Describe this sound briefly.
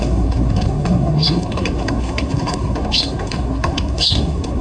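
Eurasian tree sparrows chirping.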